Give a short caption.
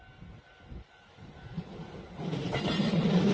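A Kintetsu electric train passing: after a brief cut, a quiet stretch with a few knocks.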